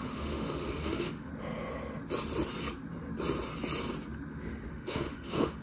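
A person slurping instant cup ramen noodles: a few long, hissy slurps and then a quick run of short slurps near the end.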